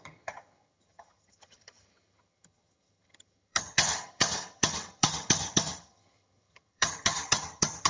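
Hammer tapping out a pin from a PSA AR-15 upper receiver, a run of quick, sharp metal strikes that ring briefly. After a few faint clicks, a burst of about six strikes comes three and a half seconds in, and a longer run of about ten begins about three seconds later.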